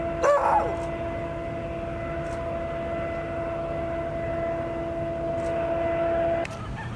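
A steady, even humming drone holds one pitch and cuts off abruptly about a second before the end. A short falling call sounds over it about half a second in.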